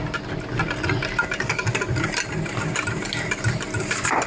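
Electric hand mixer running with its beaters whirring and ticking against a glass bowl as they beat a creamy ice-cream mixture; it stops at the very end.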